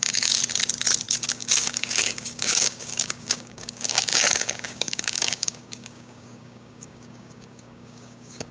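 Foil wrapper of a Pokémon TCG booster pack crinkling and tearing as it is pulled open by hand, a dense crackle for about six seconds, then it goes quiet apart from one small tap near the end.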